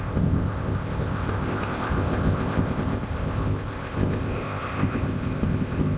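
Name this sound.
tractor engine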